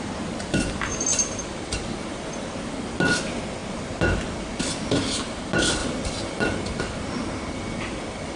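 A cat's paw swatting at a hanging latex balloon: an irregular run of sharp, light taps, about nine in all, the loudest about three and five and a half seconds in.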